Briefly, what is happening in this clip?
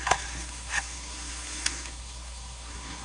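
A few faint light clicks of hands handling a portable CD player's plastic case, over a steady low electrical hum.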